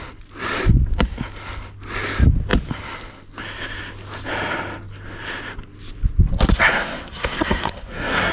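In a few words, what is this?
breathing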